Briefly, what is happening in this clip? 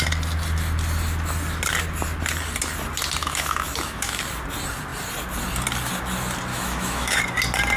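Aerosol spray-paint cans hissing in short bursts, mixed with metallic clinks and knocks as cans are handled and set down on a wooden table. A steady low hum runs underneath.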